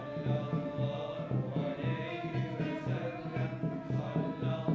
Istanbul, Muammer Karaca Theater, Sufi Group of Istanbul Galata Mevlevileri
Beyoğlu/Istanbul Province, Turkey, 8 October 2009, 14:48